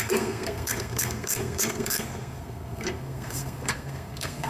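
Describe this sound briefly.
A 10 mm ratcheting wrench clicking in quick, even runs as it tightens the bolts on a metal switch bracket. The clicks come in several separate runs, with pauses between them while the wrench is repositioned.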